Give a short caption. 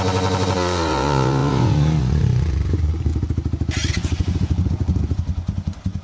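Two single-cylinder motorcycles with aftermarket slip-on silencers, a TVS Apache RTR 180 with an SC Project can and a Yamaha R15 V3 with a Leo Vince can, idling and being revved for an exhaust-note comparison.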